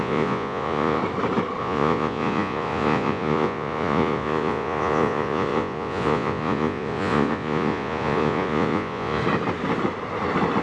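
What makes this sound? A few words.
passing train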